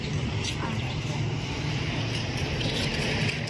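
Loud, steady outdoor rumble with a hiss over it, cutting off suddenly just before the end.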